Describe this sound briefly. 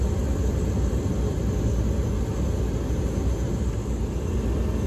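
Cessna 208B Caravan's single turboprop engine and propeller running at taxi power, heard from inside the cabin.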